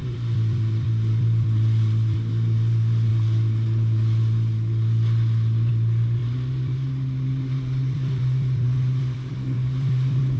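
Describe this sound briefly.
Jet ski engine running at cruising speed, its steady drone dropping and rising in pitch a few times as the throttle eases and opens.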